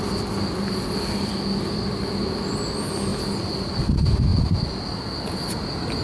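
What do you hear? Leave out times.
An insect chirring steadily at a single high pitch.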